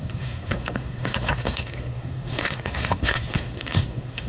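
Pokémon trading cards being handled by hand: card stock sliding and clicking against card stock in scattered sharp ticks, sparse at first and busier from about a second in.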